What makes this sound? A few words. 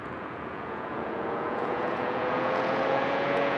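sports car engine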